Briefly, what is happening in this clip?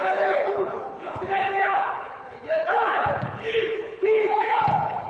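Players' overlapping shouts and calls during a small-sided football match indoors, with a few dull thumps of the ball being kicked.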